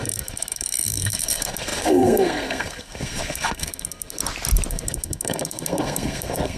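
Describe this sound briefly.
Spinning reel being cranked to retrieve a spoon, its gears and bail whirring with fine rapid clicking, in uneven spells that stop and start.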